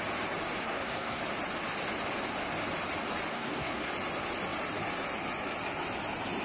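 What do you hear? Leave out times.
Tractor-driven maize sheller running steadily: a loud, even rushing of the threshing drum and blower as shelled corn kernels stream from the outlet spout, with a steady high-pitched hiss over it and the tractor's engine underneath.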